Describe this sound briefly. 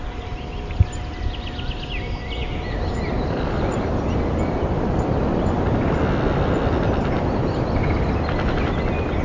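Wild birds singing and calling, with short chirps and warbling phrases and a high, thin call repeated many times.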